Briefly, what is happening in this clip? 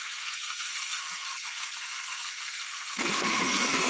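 Horizontal band sawmill running, its blade cutting through a green ironwood log: a steady high whir and hiss with a few thin steady tones.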